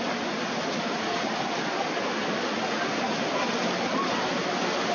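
Steady, even hiss of outdoor background noise, with no distinct event standing out.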